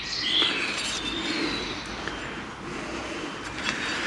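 Outdoor ambience with one short bird chirp about half a second in, over a steady background noise.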